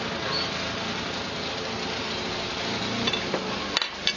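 Steady background hiss, then a few sharp clicks and knocks about four seconds in: a glass olive-oil bottle and utensils being handled on a wooden table.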